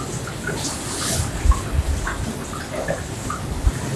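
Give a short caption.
Beef cattle in a barn pen, heard faintly: scattered soft knocks and shuffling.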